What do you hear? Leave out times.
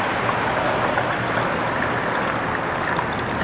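Green tea poured from a cast-iron teapot into a ceramic cup: a steady trickling stream, over a constant background noise.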